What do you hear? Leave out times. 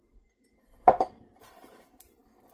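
Steel pliers being handled on a sheet of paper over a wooden bench.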